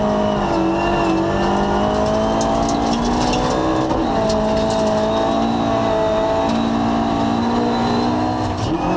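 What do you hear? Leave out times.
Ford Escort RS2000 rally car engine at full throttle on a gravel stage, heard from inside the cabin. It climbs in pitch through each gear and drops back at every shift or lift, over and over, with rattles and knocks on top.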